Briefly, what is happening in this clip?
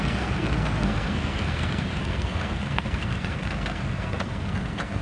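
Inside a car driving slowly in the rain.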